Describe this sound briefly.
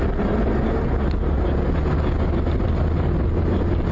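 Steady loud rumble of a moving vehicle with wind buffeting the microphone, strongest in the low end.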